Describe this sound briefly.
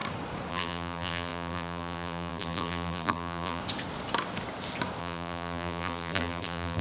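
Scattered sharp smacks of a handball being struck by hand and bouncing off concrete pavement and a brick wall, mixed with sneakers scuffing and stepping on the pavement.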